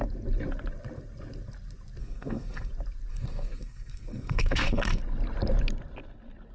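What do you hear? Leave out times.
Underwater sound picked up by an action camera mounted on a speargun during a freedive: a muffled rumble of water moving past the housing, with scattered knocks and clicks.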